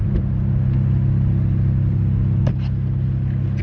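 Car engine idling, heard from inside the cabin as a steady low hum that fills out slightly a moment in. A couple of sharp clicks come near the end.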